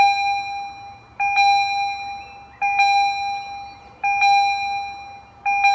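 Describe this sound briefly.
Railway level-crossing warning bell ringing with the barriers down.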